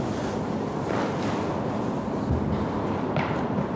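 Steady hall background noise with a few light foot contacts as an athlete steps off a low box into a knee-drive drill, the sharpest a little after three seconds in.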